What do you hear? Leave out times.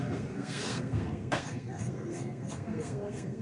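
Graphite pencil scratching across sketchbook paper in quick, repeated strokes as lines are sketched in.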